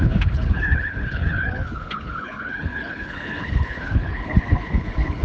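Gale-force wind buffeting the phone's microphone on a sailing yacht, a heavy rough rumble with gusty surges, over which a high wavering whistle slides up and down in pitch.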